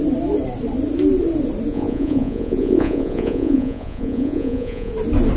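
Pigeons cooing, a continuous run of overlapping low, warbling coos, with a few faint clicks.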